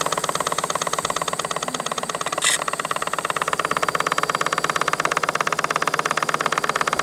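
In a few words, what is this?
steam engine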